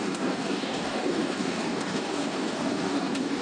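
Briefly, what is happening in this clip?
Steady, loud background din of a busy roadside market, with a few faint knocks of a butcher's cleaver on a wooden chopping block as chicken is cut.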